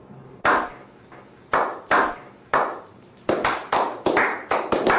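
Hand claps from a small group, a few slow, spaced claps at first, then quicker and closer together for the last two seconds before stopping suddenly.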